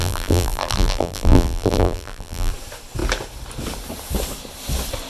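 Footsteps going down carpeted stairs: a few dull, irregular thumps, the loudest about one and a half seconds in.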